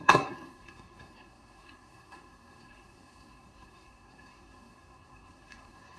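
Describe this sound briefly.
Mouth and hand sounds of eating crispy pork adobo and rice by hand.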